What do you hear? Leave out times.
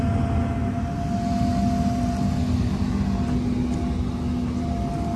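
Electric inflatable blower running steadily as it fills a bounce house: a constant motor whine over a low rush of air.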